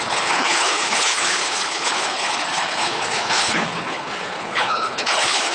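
Wire shopping cart rattling continuously as it is pushed over asphalt, with louder surges about three and a half and five and a half seconds in.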